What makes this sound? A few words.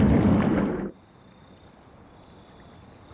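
underwater ambience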